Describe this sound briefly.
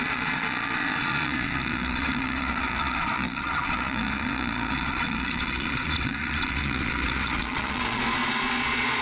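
SK Modified race car's V8 engine heard through an in-car camera, its pitch rising and falling as the car accelerates down the straights and lifts for the corners, with wind and other cars around it.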